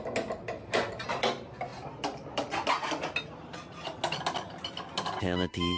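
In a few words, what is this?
gas lighter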